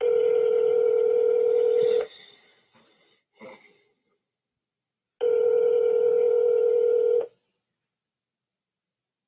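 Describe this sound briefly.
Telephone ringback tone heard by the caller.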